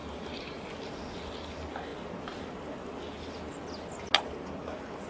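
Stir-frying in an Excalibur Flypan: a wooden spatula stirs and turns food in the hot pan over a steady noise bed, with one sharp knock of the spatula against the pan about four seconds in. Faint bird chirps come and go.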